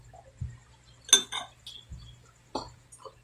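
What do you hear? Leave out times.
Close-up eating sounds of a person chewing braised pork trotter: irregular mouth clicks, lip smacks and chewing noises, a few of them sharper and louder, over a faint steady low hum.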